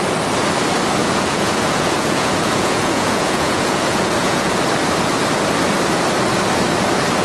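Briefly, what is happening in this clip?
Waterfall pouring over rock into white-water rapids: a steady, loud rush of falling and churning water.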